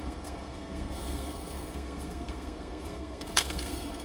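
Steady low hum of workshop background noise, with a faint click about three and a half seconds in.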